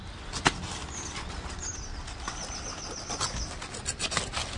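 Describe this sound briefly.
Garden birds chirping and singing in many short, varied phrases.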